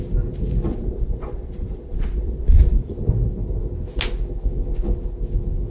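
Fingers and a knuckle kneading and pressing the oiled sole of a bare foot, heard close up: soft skin-on-skin rubbing with faint small ticks, a dull thump a little before the middle and one sharp click about two-thirds through.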